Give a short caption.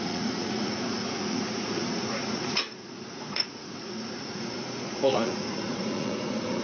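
Sharp metallic clicks as fingers work the metal ring and insert at the opening of a microwave reactor's sample cavity.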